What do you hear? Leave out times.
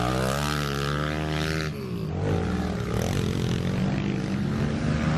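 Pit bike engines, 110cc four-stroke singles, revving up and falling back again and again as the bikes ride the dirt track, with more than one bike heard at once.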